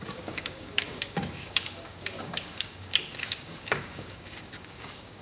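Hands pushing a rubber hose onto its pipe in a car's engine bay: a quick, irregular run of sharp clicks and light knocks from the hose, the clamp and nearby fittings, stopping about four seconds in.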